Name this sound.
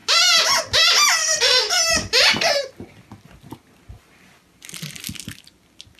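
squeaky toy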